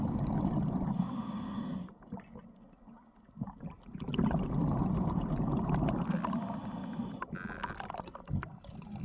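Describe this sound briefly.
Underwater scuba breathing.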